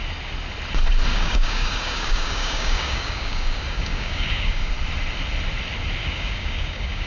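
Waves breaking and washing in the surf, with wind buffeting the microphone in low rumbling gusts that are strongest about half a second in.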